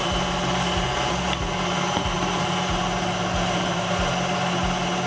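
KitchenAid stand mixer running steadily, its beater creaming butter and sugar as beaten egg is added.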